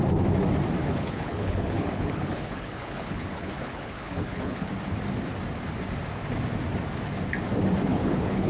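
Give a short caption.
Steady rain with low rolls of thunder.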